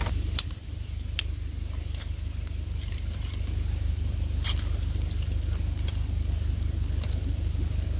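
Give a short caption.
Wet handling of raw catfish as seasoning is rubbed in by hand in a metal pot.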